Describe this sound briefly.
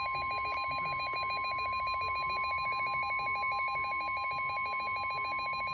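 NOAA Weather Radio warning alarm on a Midland weather alert radio.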